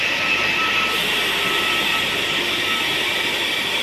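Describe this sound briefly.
Loud, steady drone of industrial machinery, electric motors and fans running, with a steady high whine over a low hum.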